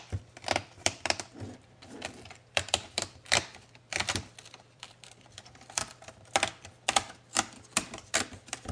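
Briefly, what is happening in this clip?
Plastic snap clips of the MSI GP73 Leopard 8RF's display bezel clicking loose as the bezel is pried off the screen lid.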